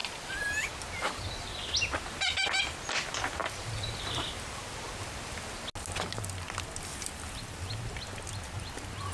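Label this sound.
cleaver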